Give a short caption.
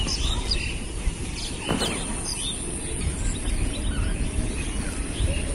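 Outdoor field ambience: small birds chirping on and off, over a steady high-pitched whine and low rumbling noise.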